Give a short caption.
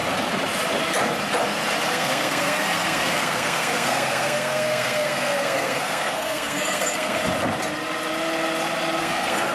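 Volvo side-loading garbage truck pulling up and working its automated bin arm. The engine and hydraulic whine rise and fall as the arm lifts, tips and lowers a wheelie bin.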